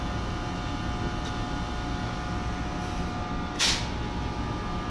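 Steady mechanical hum and rumble of a New Jersey Transit passenger train standing at the platform, with faint steady tones in it. One sharp clack cuts in just under four seconds in.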